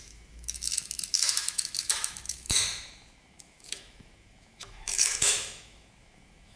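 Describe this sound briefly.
Old riveted wooden handle scales being pried off a rusty dagger tang held in a bench vise: scraping and rubbing of steel tools on wood and metal, with sharp clicks and knocks.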